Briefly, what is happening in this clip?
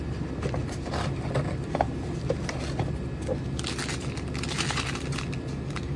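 Crinkling and scraping of an instant ramen cup's plastic and paper packaging as it is handled and its lid is opened, in scattered short crackles over a steady low hum.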